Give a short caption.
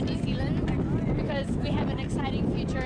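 Crowd chatter: several voices talking at once over a steady low rumble.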